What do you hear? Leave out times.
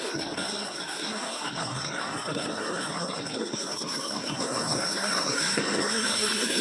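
OO gauge Hornby model trains running on the layout track: a steady whir of small electric motors with the rumble of wheels on the rails.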